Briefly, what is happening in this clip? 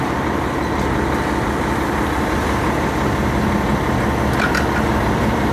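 Fire engine's diesel engine idling with a steady drone, with a few short sharp knocks and clatters scattered through it.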